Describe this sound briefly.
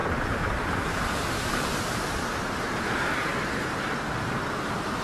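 Steady rushing noise.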